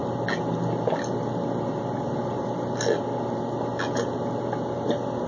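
A man drinking eggnog from a glass: faint swallows and wet mouth sounds, a few small clicks scattered through, over a steady low room hum.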